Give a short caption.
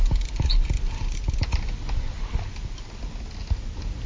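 Low rumble of wind on the microphone aboard a small fishing boat, with irregular knocks and clicks from the boat and fishing gear.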